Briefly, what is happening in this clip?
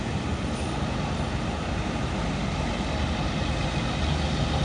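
KAI CC 204 diesel-electric locomotive approaching, its diesel engine running with a low drone that grows steadily louder as it comes closer.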